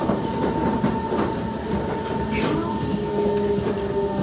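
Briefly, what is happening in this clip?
Kawasaki–Nippon Sharyo C151 MRT train heard from inside the car as it brakes into a station: several traction motor tones fall steadily in pitch while a steady high whine holds.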